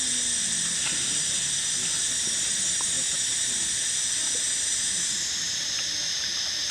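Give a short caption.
Dense chorus of insects in the forest.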